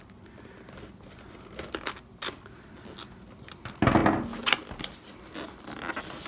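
Scissors cutting through the sticker seal on a cardboard box, with a few short sharp snips, then cardboard being handled and rustling as the box is pulled open, with a louder knock about four seconds in.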